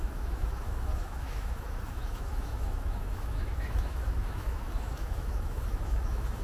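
Outdoor park ambience: a steady low rumble with faint distant voices and a few faint, short bird chirps.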